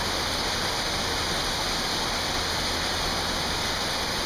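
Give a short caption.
Rushing water of a rain-swollen creek in overflow, a steady even rush with a deep rumble underneath.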